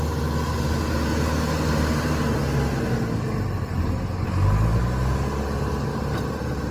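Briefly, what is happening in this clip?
JCB 4CX backhoe loader's diesel engine running under load, its pitch rising and falling several times as it is revved up and eased back while the machine works.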